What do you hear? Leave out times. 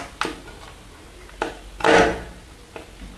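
About five sharp clicks and light knocks as small wires, a diode and the soldering iron are handled against a wooden board during soldering.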